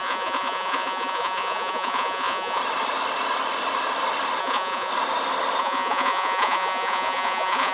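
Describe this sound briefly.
Electric heat gun blowing hot air steadily to shrink heat-shrink tubing over a soldered wire splice.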